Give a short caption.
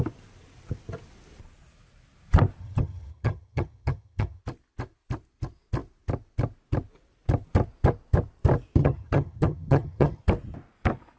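Meat cleaver chopping raw lamb on a wooden cutting board, mincing it by hand.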